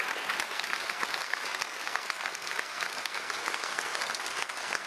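Audience applauding: dense, steady clapping from a concert hall crowd.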